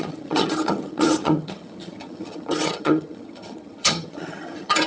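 An 11 mm wrench tightening the bolts of a John Deere snowblower drift cutter, in about half a dozen short clicking strokes with pauses between them.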